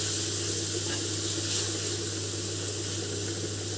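Masala paste of onion, ginger-garlic and tomato sizzling in oil in a kadai as it is stirred with a silicone spatula, being fried until it turns red. A steady low hum runs underneath.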